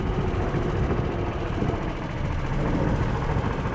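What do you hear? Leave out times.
Rental racing kart's engine running hard under the onboard camera, its pitch rising and falling with the throttle over a heavy rush of wind and track noise.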